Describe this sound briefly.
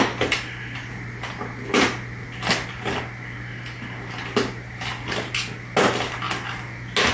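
Cat rummaging among packets and objects on a dish-rack shelf.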